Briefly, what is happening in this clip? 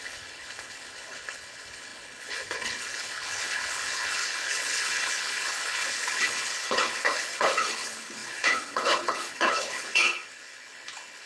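Chopped onions and capsicum sizzling in an aluminium pot with soy sauce just poured in.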